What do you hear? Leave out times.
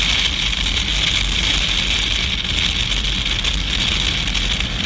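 Loud, distorted wind buffeting and road noise on a motorcycle-mounted GoPro at riding speed, mixed with the KTM 990 Adventure's V-twin engine running.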